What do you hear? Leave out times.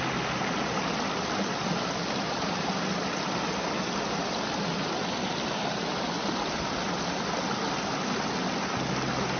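Shallow rocky creek flowing over a riffle: a steady rushing babble of water.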